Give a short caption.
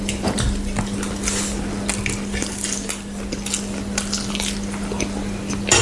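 Metal forks and spoons clinking and scraping against plates while people eat, with close-miked eating noises.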